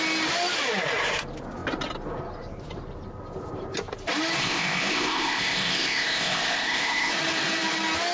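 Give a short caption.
Femi metal-cutting bandsaw running and cutting through steel exhaust tube for pie-cut sections, in two runs.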